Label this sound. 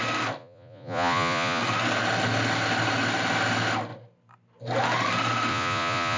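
sewing machine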